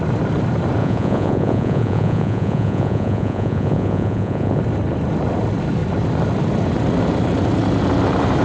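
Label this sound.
vehicle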